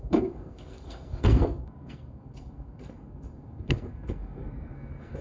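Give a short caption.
A door being handled.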